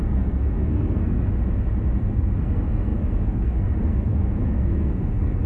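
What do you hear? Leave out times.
Steady low rumble of engine and tyre noise heard from inside a moving car's cabin.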